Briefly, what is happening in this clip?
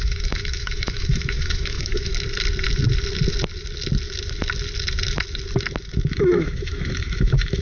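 Water noise picked up by a diver's camera in the sea: a steady low rumble with many scattered sharp clicks and crackles.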